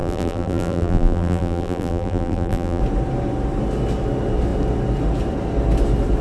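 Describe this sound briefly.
Inside the upper deck of a Volvo BZL battery-electric double-decker bus on the move: steady road rumble with a constant whine, and the electric drive's whine gliding up and down as the bus speeds up and slows.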